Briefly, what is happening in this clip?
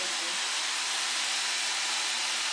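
Homemade magnetic pulse motor running steadily at speed: an even hiss with a faint, steady high whine.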